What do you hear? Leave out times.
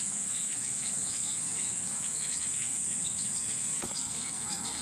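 Outdoor ambience.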